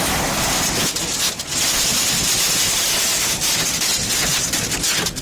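Hurricane-force bora wind buffeting the car and the microphone in a loud, steady rushing noise. Clusters of sharp ticks come about a second in and again near the end, as flying stones and grit strike the car.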